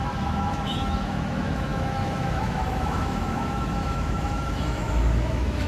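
Street traffic: a steady rumble of passing vehicles, with a heavier low rumble about four and a half seconds in as a vehicle goes by.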